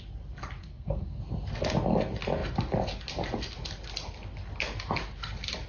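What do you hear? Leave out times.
A pug eating from its bowl: faint, irregular crunching and clicking, with snuffling from its nose.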